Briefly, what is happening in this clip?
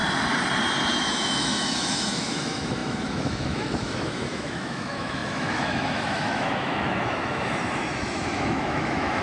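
Saab JAS-39 Gripen jet engine running on the flight line: a steady loud rush with high whines.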